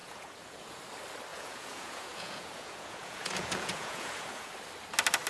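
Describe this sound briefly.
Sea waves washing around a wooden sailing ship, with the ship's timbers creaking as it rocks. There are several separate creaks.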